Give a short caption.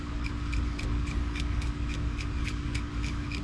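Fillet knife cutting into a sail catfish along its back, a quick run of small crisp clicks and crunches as the blade works through skin and fin bones.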